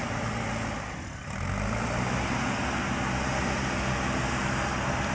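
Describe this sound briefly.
JCB backhoe loader's diesel engine running at high revs while the machine works.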